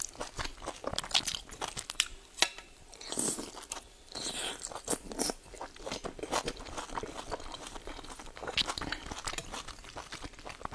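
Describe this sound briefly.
A person biting into and chewing large soft dumplings: a dense run of wet, irregular mouth clicks and smacks.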